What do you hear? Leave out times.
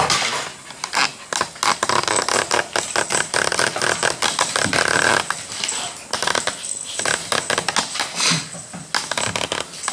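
A Golden Retriever and a Maltese playing on a hardwood floor: claws clicking and scrabbling on the boards, with dog panting and bouts of rustling and scuffling.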